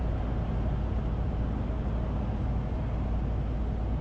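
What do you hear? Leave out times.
Steady low rumble of a lorry cruising at motorway speed: engine, tyre and wind noise mixed, with no changes.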